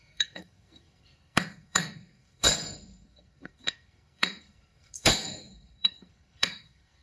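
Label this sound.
hammer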